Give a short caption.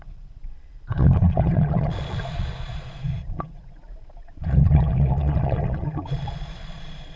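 Underwater breathing through a scuba regulator.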